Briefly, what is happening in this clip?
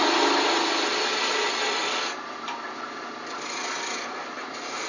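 A gouge cutting a wooden screwdriver handle spinning on a wood lathe.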